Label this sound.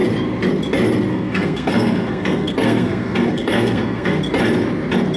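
pile driver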